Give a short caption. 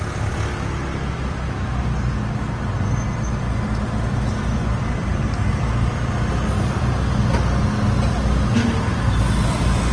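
Steady city street traffic.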